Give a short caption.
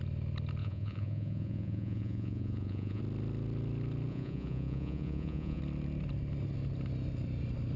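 Motorcycle engine heard close up from the bike itself under hard riding. The pitch holds fairly steady for a long stretch.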